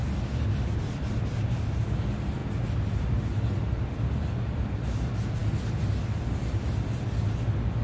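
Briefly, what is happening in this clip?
A rag rubbing stain onto a wooden guitar body over a steady low rumble.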